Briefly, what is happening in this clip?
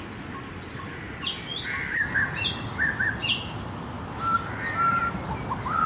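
Wild birds chirping and calling on and off, short quick chirps and trills throughout.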